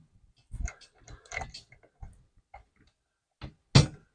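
Steel saw chain links clinking and the guide bar knocking against the body of a Stihl MS 271 chainsaw as the bar and chain are seated onto the sprocket and bar studs. A run of scattered small clicks and rattles, with one sharper knock about three and a half seconds in.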